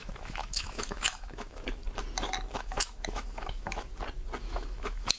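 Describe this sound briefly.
Close-up eating of noodles from spicy hot-pot broth: rapid wet chewing with many small mouth clicks throughout.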